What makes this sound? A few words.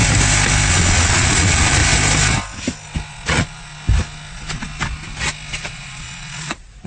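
vacuum cleaner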